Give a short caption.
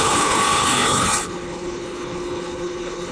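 Electric motor fitted with a thin abrasive cut-off disc, grinding a steel knife blank.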